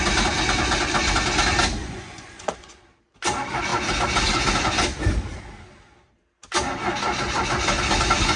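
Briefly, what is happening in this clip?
Small Bayliner's inboard boat engine, its two-barrel carburetor freshly rebuilt, cranked by the starter in three long bursts that each fade out.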